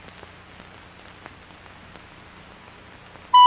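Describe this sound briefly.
Steady hiss with a low hum and faint scattered crackling ticks from a blank audio track.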